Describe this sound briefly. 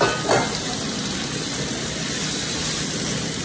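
Diced carrots frying and sizzling in oil with garlic and onions in a wok, stirred with a spatula.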